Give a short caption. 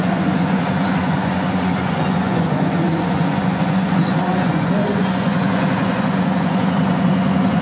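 Diesel engines of an International Harvester Pay Loader 560 wheel loader and a Pay Hauler 350B dump truck running under load while the loader fills the truck.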